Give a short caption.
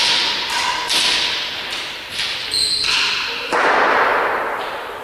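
A racket-sport rally in an enclosed indoor court.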